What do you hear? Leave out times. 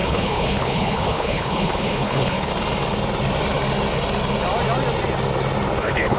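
Light helicopter running on the ground with its rotors turning: a loud, steady rotor and turbine noise that does not rise or fall.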